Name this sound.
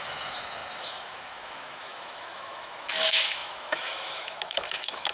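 air rifle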